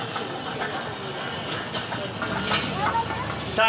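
A prowler sled loaded with 380 lb of bumper plates being pushed across asphalt, its runners scraping steadily with scattered footfalls and knocks. A loud shout of "Time" comes near the end.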